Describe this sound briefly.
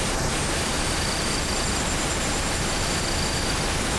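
Steady, even hiss of pink/white noise from a relaxation sound track, unchanging throughout.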